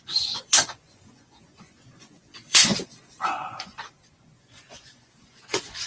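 A few short knocks and scrapes of a large painting board being handled and seated on a studio easel, with one sharp clack a little under three seconds in, the loudest sound, followed by a softer scrape and a light knock near the end.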